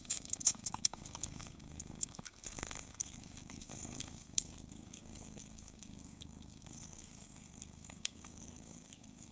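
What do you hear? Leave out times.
Don Sphynx cats purring steadily and softly as kittens nurse.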